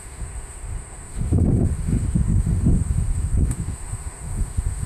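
Insects droning steadily at a high pitch in a rural field, with irregular low thumps and rustling starting about one and a half seconds in.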